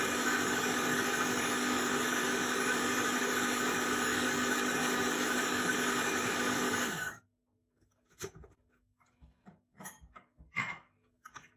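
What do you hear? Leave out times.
Countertop blender pureeing blackberries.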